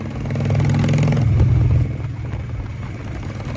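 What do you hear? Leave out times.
Harley-Davidson Shovelhead V-twin motorcycle running on the road, heard from the saddle, getting louder and quieter several times as it rides along.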